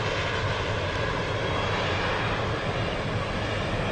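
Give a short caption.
Boeing 747-400's four Pratt & Whitney PW4056 turbofans at takeoff thrust as the jet lifts off and climbs past.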